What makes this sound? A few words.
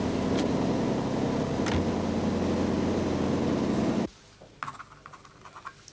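boat engine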